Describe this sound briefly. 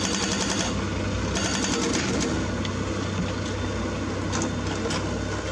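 Everdigm EHB06 hydraulic breaker on a Komatsu PC78US mini excavator hammering rock: a rapid, steady rattle of blows over the excavator's engine running.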